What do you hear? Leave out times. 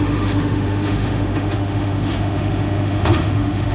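Petrol station fuel dispenser's pump motor running with a steady hum while fuel flows into a motorcycle tank.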